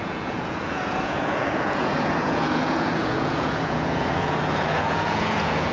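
A car driving past close by. Its engine hum and tyre noise swell to their loudest through the middle, then ease off near the end.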